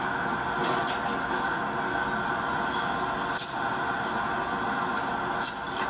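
Steady rushing noise of a car cabin on the move, with a few sharp clicks about half a second in, midway and near the end.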